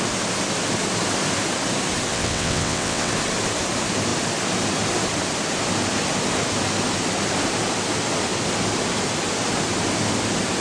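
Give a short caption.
Waterfall pouring into its plunge pool: a steady, unbroken roar of falling water.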